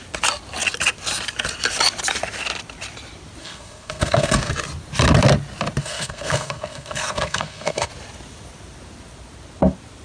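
Packaging being handled: irregular rustling, scraping and clicking, with a heavier thump about five and a half seconds in and two short knocks near the end.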